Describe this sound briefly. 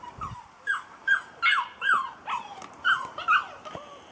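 Young puppies yipping and whining in short, high calls.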